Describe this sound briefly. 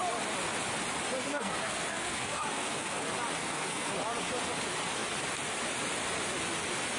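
A steady rushing noise under faint men's voices talking at a distance.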